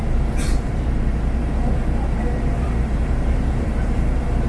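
Steady low rumble of an airport apron shuttle bus driving, heard from inside the bus, with a brief hiss about half a second in.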